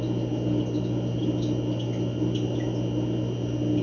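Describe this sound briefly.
Aquarium water equipment running: a steady low hum with faint trickling and scattered drips of water.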